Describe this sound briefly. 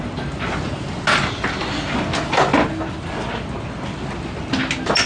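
Wooden cabinet panel being opened and handled.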